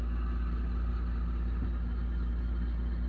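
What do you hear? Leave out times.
HO scale Milwaukee Road diesel locomotive model pulling a train of loaded ore cars, with a steady engine drone and the running noise of the train.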